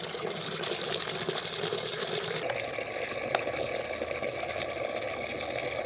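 A steady rushing, whirring noise runs throughout. A cat meows faintly once, a little before the middle.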